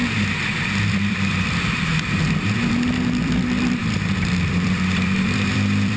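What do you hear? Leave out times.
Audi Quattro Group 4 rally car's turbocharged five-cylinder engine, heard from inside the car under hard acceleration: the revs climb and drop back repeatedly through the gears.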